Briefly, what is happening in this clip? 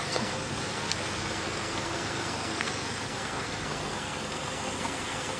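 Four-wheel-drive truck's engine idling steadily.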